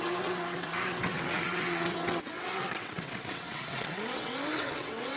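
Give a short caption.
Race car engine revving.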